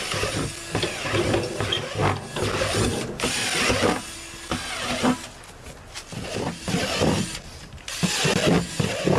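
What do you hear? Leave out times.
Cordless drill boring holes through the thick plastic wall of a 32-gallon trash can, perforating it all around to make a sump basin.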